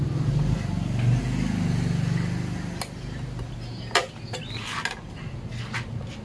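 A motor vehicle engine hums past, swelling and then fading over the first three seconds. After that come a few sharp metallic clicks and taps, the loudest about four seconds in, from a wrench being handled at the motorcycle's plate mount.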